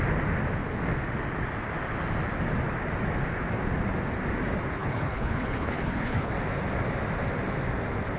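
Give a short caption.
Steady rush of wind and airflow over the microphone of an FPV-Raptor 1600 RC plane's onboard camera in flight, swelling and easing with the gusts.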